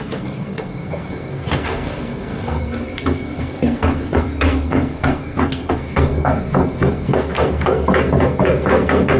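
Repeated sharp knocks, like hammer blows, starting about three and a half seconds in at roughly three a second and growing louder and a little faster toward the end, over a low steady hum.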